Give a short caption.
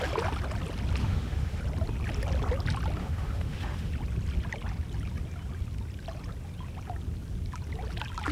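Lake water lapping and splashing at the shoreline.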